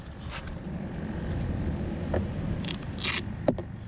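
Handling noise: scraping and rustling with a few short sharp clicks, the sharpest a little before the end, over a low steady rumble.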